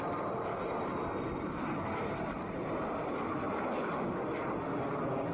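Twin-engine business jet's turbofans at takeoff power as it lifts off and climbs away: a loud, steady rushing noise.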